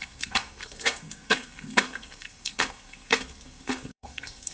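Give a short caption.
Close-miked chewing of raw oysters and sea grapes: fast runs of small wet clicks and pops as the sea grape beads burst in the mouth, with slurpy mouth sounds.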